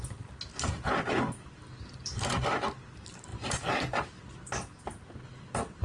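Serrated bread knife sawing through boiled meat on a wooden chopping board: about eight short, irregular sawing strokes and knocks on the wood.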